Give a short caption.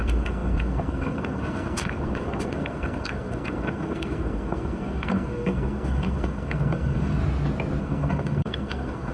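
Parts of a toy MAN TGS tipper truck clicking and tapping as they are handled and fitted together by hand: scattered light clicks.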